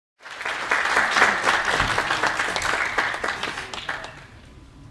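Audience applauding, starting about half a second in and dying away after about four seconds.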